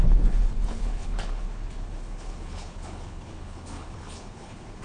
Innenstadt - St. Ulrich-Dom, Augsburg, Germany - Elevator in "Müller" drugstore
7 November 2012, 16:08